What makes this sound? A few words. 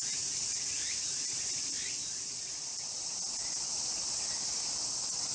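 insects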